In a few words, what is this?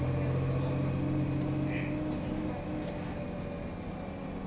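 bus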